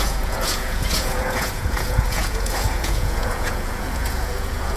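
A fork scraping and clinking against a small camp frying pan as scrambled eggs and bacon are stirred, with one sharper knock about two seconds in, over a steady low rumble.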